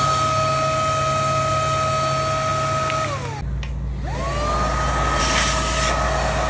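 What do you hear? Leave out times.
Princess P3000 cordless stick vacuum's motor switched on, spinning up to a steady high whine over the rush of airflow.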